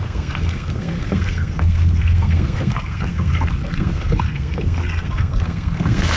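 Small water splashes and ticks against a plastic kayak hull moving over calm water, over a steady low rumble. A brief louder swish of water comes near the end.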